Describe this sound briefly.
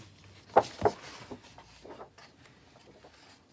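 Pages of an old large-format illustrated book being turned by hand, paper rustling softly.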